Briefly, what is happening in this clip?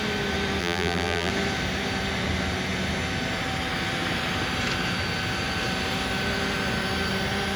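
LIUDU TOP3400C automatic hot-air PVC welding machine running, its hot-air blower giving a steady rushing hum with a thin high whine.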